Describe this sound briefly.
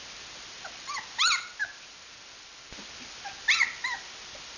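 Samoyed puppies yipping while they play: a few faint squeaks.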